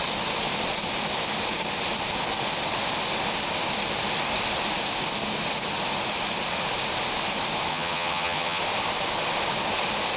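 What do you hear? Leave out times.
Steady rain falling, an even hiss.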